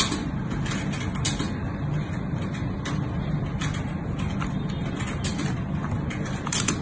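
Scattered small clicks and light rubbing of a lanyard cord and a silicone camera case being handled as the cord is threaded through the case's loop, with a louder cluster of clicks about six and a half seconds in, over a steady low hum.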